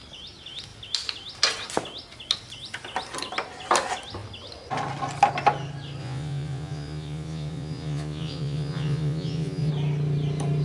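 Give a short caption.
Scattered knocks and clatter of hand work with birds chirping in the background.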